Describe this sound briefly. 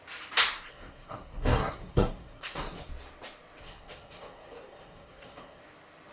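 Knocks, clunks and scraping as a car seat is lifted out and moved about on a garage floor.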